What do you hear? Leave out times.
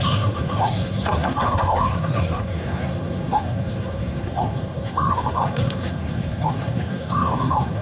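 Birds around a yard: short chirps and calls repeating irregularly.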